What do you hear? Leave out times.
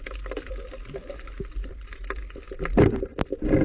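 Underwater sound picked up by a diver's camera: muffled water rushing and gurgling, with many scattered knocks and clicks.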